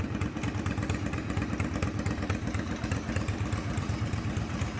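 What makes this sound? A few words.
motorcycle engine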